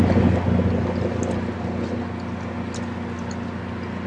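Boat engine running with a steady low hum, fading over the first two seconds and then continuing quieter.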